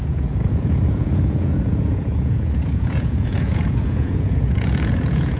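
Motorcycle engines running in street traffic: a loud, steady, low engine sound without breaks.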